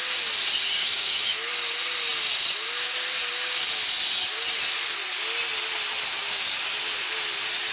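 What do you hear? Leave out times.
Angle grinder running under load and cutting into a fire brick, with a hissing grind. Its motor whine dips and recovers again and again as the disc bites into the brick.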